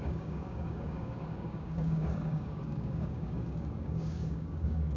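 Toden Arakawa Line streetcar running along its track, heard from inside the car: a steady low rumble of the wheels and running gear with a low hum.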